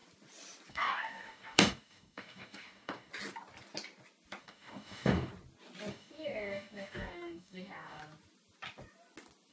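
Cardboard shipping box being handled and pulled open, with two sharp knocks, the louder about one and a half seconds in and another about halfway through, mixed with a woman's wordless, excited vocal sounds.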